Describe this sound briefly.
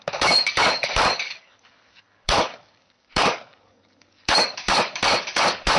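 Handgun shots fired in quick strings.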